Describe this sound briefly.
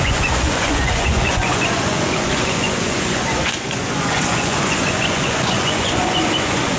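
Chickens calling.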